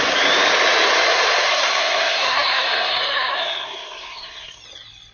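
Electric drill spinning a thin abrasive cutting disc in its chuck with no load. A whine rises as it starts and it runs steadily for about three seconds. Then the whine falls away as it coasts to a stop.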